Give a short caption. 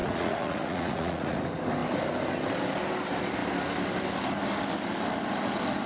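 Engines of a field of hobby stock race cars running together around a dirt oval, a loud, steady drone of several engines at once, their pitch drifting up and down a little as the cars circle the track.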